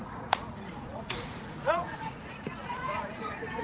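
A sharp pop about half a second in, typical of a softball smacking into the catcher's mitt on a swinging third strike, then a brief hiss and spectators shouting and cheering.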